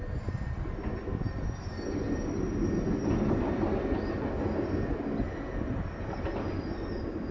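Low, distant rumble of passing traffic, swelling from about one and a half seconds in and easing toward the end, with faint thin high squeals above it.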